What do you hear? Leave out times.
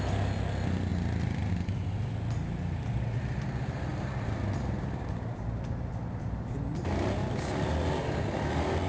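Yamaha Wolverine 450 ATV's single-cylinder four-stroke engine running.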